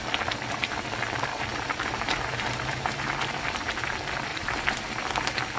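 A pot of doenjang (soybean paste) stew at a rolling boil: a steady, irregular patter of many small bubbles popping at the surface.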